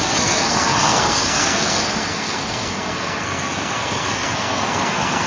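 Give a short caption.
Twin-engine jet airliner on landing approach with its gear down.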